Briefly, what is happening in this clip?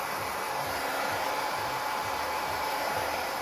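Dexter Power heat gun running steadily, a constant rush of blown hot air, aimed at a plastic welding rod against a plastic trim panel to melt it in.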